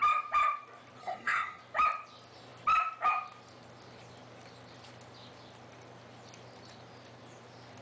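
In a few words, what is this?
dog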